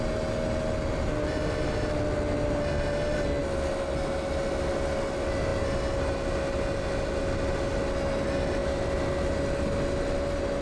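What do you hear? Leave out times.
Suzuki Birdie 50 moped's small single-cylinder engine running at a steady cruising speed on the road, a steady whine over heavy wind rumble on the microphone.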